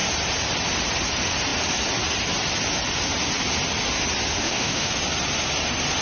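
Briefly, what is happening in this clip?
Waterfall of Mantayupan Falls pouring down the cliff into its pool.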